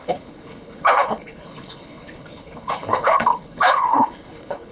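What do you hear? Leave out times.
Domestic hens clucking.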